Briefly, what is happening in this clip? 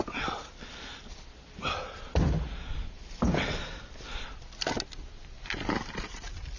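Pieces of split seasoned red oak firewood being pulled off a stacked pile and tossed into a pickup truck bed: a run of irregular wooden knocks and thunks.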